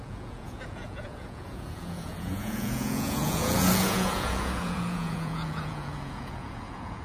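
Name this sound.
car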